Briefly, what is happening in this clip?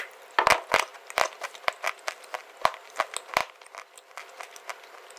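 Close-up crunching of baked clay bars being bitten and chewed: rapid runs of sharp cracks.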